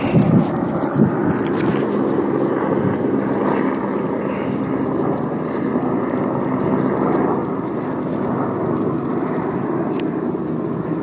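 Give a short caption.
A steady, distant engine drone.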